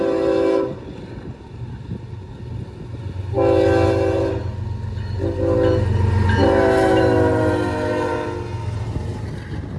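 Kansas City Southern diesel locomotive blowing its multi-chime horn in the grade-crossing pattern. The end of one long blast is followed by a long, a short and a final long blast that drops in pitch as the locomotive passes, over the low rumble of its diesel engine. The horn stops about eight and a half seconds in, leaving the lighter noise of the train's cars rolling by.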